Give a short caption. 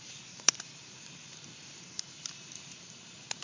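Wood campfire of burning logs crackling: irregular sharp pops over a steady hiss.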